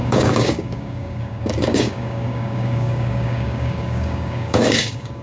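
Metal clinks of a hand tool knocking against the steel shaft and ball bearing of a ceiling fan motor: three sharp clinks with a short ring, loud about half a second in, fainter at about two seconds, and loud again just before five seconds.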